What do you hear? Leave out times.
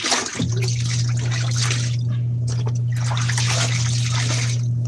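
Water splashing and dripping as clothes are scrubbed and wrung out by hand in a plastic basin.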